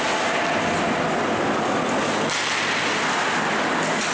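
Ice hockey in play: a loud, steady wash of skates scraping the ice and arena noise, with a sharp crack about two and a half seconds in.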